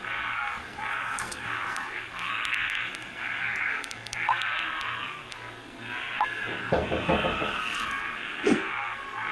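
Strange noises in a dark bedroom at night: two short sharp blips about four and a half and six and a half seconds in, then a quick run of knocks and a short falling creak near the end, over a steady background hiss.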